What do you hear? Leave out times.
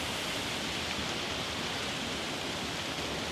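Waterfall rushing steadily, with cascades of water splashing onto rocks. The level changes abruptly up or down several times.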